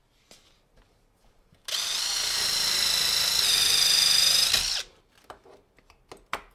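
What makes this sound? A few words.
impact driver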